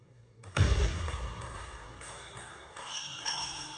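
Table tennis rally: the ball clicks off the table and rubber bats in quick alternation, about two sharp strikes a second, several with a short high ping. A heavy low thud about a second in, as play starts.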